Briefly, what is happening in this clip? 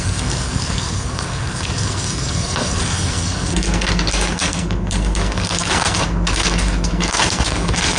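Fish slices in a thick sweet-and-sour sauce sizzling in a frying pan while they are stirred and turned with tongs, with a couple of sharp clicks.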